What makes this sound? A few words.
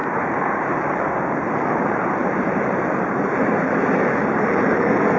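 ambient noise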